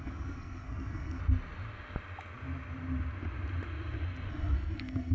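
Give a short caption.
Underwater camera housing hanging in the sea and being brought up: a low rumble of water moving against the housing with an on-and-off hum.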